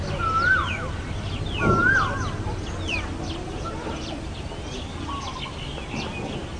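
Several birds calling: two louder rising-and-falling whistled phrases about a half and two seconds in, among many short high chirps, over a faint steady low rumble.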